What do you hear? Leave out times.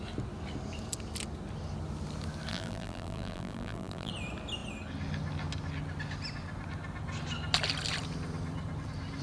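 Outdoor river ambience: a low steady rumble with scattered bird calls and many small clicks and knocks.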